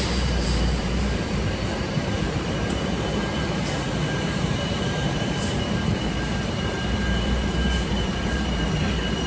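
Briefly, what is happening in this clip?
A CTA 5000-series rapid-transit train pulls out of the platform and departs. Low rumble of the train throughout.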